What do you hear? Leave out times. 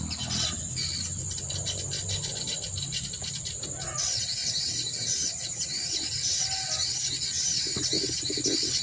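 Insects buzzing steadily in a high pitch, with small birds chirping on and off and a few short call notes.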